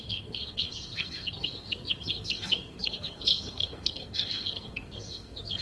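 A brood of newly hatched chicken chicks peeping continuously: a dense stream of short, high, downward-sliding peeps from several chicks at once.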